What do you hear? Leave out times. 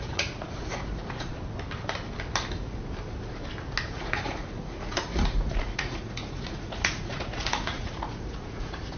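Folded origami paper crackling and crinkling as a creased unit is pressed and collapsed into shape by hand.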